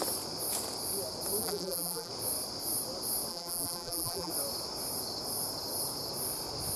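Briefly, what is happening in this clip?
Insects singing.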